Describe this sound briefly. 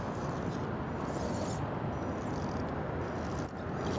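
Radio-controlled scale crawler truck climbing a dirt slope: its small electric motor and gears run steadily under load while soil and stones crackle and rattle under its tyres.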